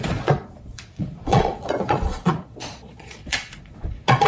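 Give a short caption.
Kitchen handling noises: a plate and a plastic cream-cheese tub being picked up and set down, and a spoon spreading cream cheese on a tortilla.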